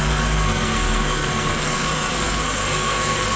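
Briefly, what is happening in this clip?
Large sawmill band saw running steadily with a constant high whine.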